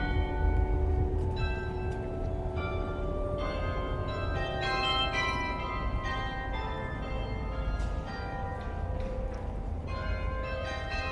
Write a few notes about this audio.
Following a person walking on the very pleasant pontoon, made in wood, over the Dijle river. Far away, the (also) pleasant sound of the OLV-over-de-Dijlekerk carillon.